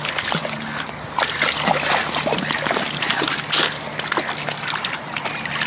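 A Jackapoo wading out through shallow sea water, its legs making irregular splashes and sloshing that are busiest in the middle, with one sharp splash about three and a half seconds in.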